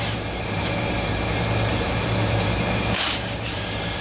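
Red Milwaukee Fuel cordless power tool running briefly once, about three seconds in, spinning out a valve body bolt on a Ford 10R80 transmission. A steady low hum runs underneath.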